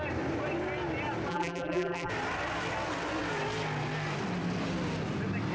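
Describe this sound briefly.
Several dirt late model race cars' V8 engines running around the track, their pitch rising and falling as they rev, with voices nearby.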